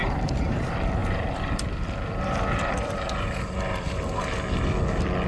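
Light propeller aircraft flying overhead: a steady engine drone with a low rumble.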